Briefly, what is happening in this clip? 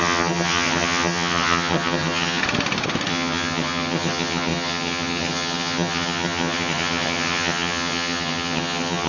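Fishing boat engines running through heavy surf, against a steady rush of breaking waves and wind.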